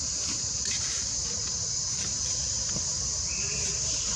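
Steady high-pitched drone of forest insects, with a single sharp click a little under a second in and a brief faint call around three and a half seconds in.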